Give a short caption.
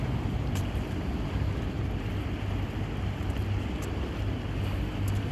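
Low, steady hum of a boat engine across the harbour water, swelling and fading a little, under wind rushing on the microphone.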